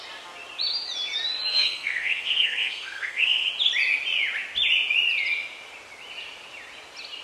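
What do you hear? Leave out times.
Several birds chirping and singing over a steady background hiss.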